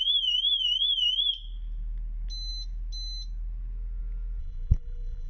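Remote-controlled alarm siren on a Kawasaki Z750R motorcycle, triggered from its key fob: a loud warbling tone that rises and falls about four times a second for under two seconds, then two short beeps. A single click comes about four and a half seconds in.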